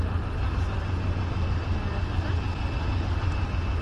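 Truck engine idling: a steady low rumble, with a faint steady high whine above it.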